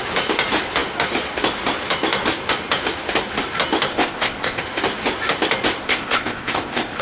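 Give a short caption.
Loaded freight wagons, high-sided open gondolas carrying coal, rolling past close by with a steady, rapid clickety-clack of wheels over rail joints over a continuous rolling rumble.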